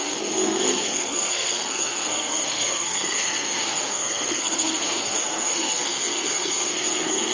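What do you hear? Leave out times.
Steady, high-pitched outdoor night drone of an insect chorus.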